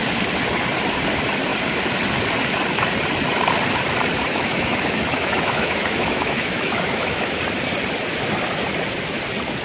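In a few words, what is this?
fountain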